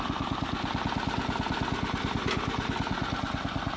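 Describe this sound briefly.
1964 Ward Squire 9 garden tractor driving off in first gear, its gasoline engine (swapped in from a vintage generator) running with a steady, even, rapid beat.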